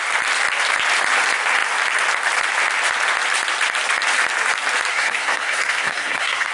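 Theatre audience applauding, a dense steady clapping that holds at full strength and falls away right at the end.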